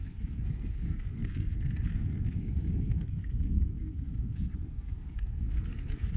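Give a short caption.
Wind buffeting an action camera's microphone as a downhill mountain bike runs fast down a loose gravel trail, with the bike's rattle and the tyres crunching over dirt on top.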